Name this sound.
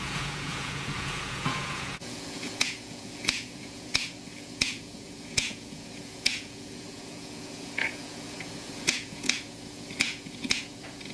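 knife chopping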